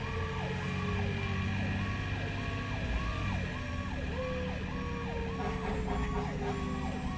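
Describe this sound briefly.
Fire engine sirens heard from inside the cab over the diesel engine and road noise. A slowly falling wail comes first.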